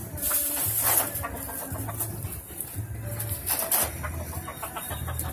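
Chickens clucking, with brief rustles of feathers as a gamecock is handled, about half a second in and again near four seconds.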